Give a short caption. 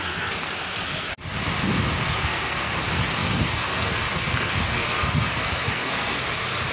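Steady downtown street traffic noise, a continuous rumble and hiss of passing vehicles.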